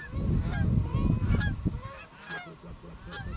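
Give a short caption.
Geese honking and clucking, growing denser and louder as a flock comes in over the decoys.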